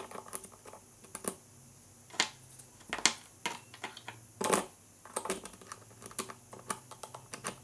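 Planetary gear parts and plastic gear housing of a Crown 18V cordless drill being handled: irregular small clicks and taps of metal on plastic, with a brief scrape about four seconds in.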